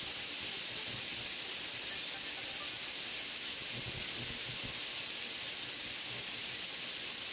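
High-amperage TIG welding arc hissing steadily on a steel flange joint.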